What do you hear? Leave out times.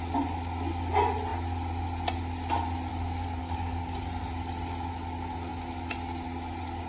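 Fish pieces frying on an oiled iron tawa, a steady sizzle, with scattered clicks of metal tongs as pieces are lifted onto a plate.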